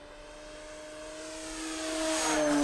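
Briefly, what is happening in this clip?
Radio-controlled model airplane making a low pass.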